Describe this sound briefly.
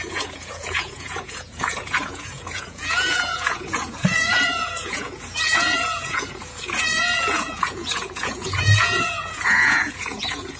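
Milk squirting by hand from a cow's teats into a steel pail: a quick, steady rhythm of short squirts.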